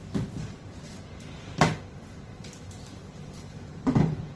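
Food items (bananas, a juice carton, a large plastic water bottle) set down one after another on a metal-topped table, giving three knocks. The second, about one and a half seconds in, is the sharpest and loudest.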